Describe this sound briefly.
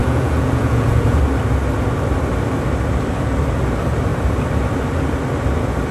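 Truck's engine and tyres rumbling steadily inside the cab while driving on snow.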